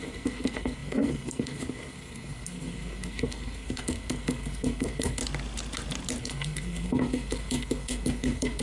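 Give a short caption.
Metal fork beating a thick egg-white, rice flour and cornstarch paste in a small glass bowl.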